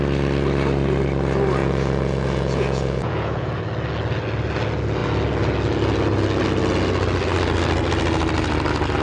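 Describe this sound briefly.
Vintage propeller biplanes flying display passes, their piston engines and propellers droning steadily. The pitch falls as an aircraft passes, and the sound changes abruptly several times as the shots cut from one aircraft to another.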